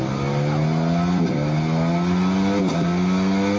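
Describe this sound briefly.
Simulated Ducati motorcycle engine sound from the coaster vehicle's sound generator.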